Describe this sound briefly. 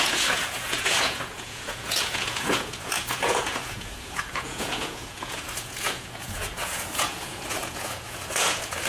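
Cardboard and plastic packaging rustling and crinkling as it is pulled off a bicycle frame, with scattered clicks and a few sharp knocks.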